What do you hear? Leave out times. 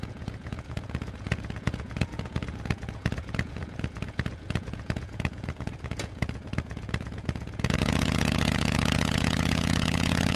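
Harley-Davidson Forty-Eight's air-cooled V-twin through loud Vance & Hines exhausts, running at low revs with a quick, even pulsing beat.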